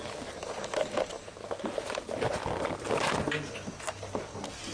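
A handful of short knocks and bumps over low room noise, the loudest a little past three seconds in.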